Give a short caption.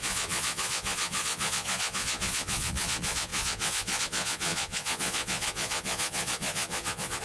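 A handsaw cutting through an MDF board in rapid, even back-and-forth strokes.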